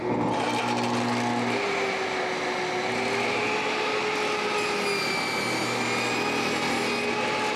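Job site table saw ripping through a sheet of expanded PVC composite on a crosscut sled: a steady hissing cut. A faint high whine comes in about halfway through.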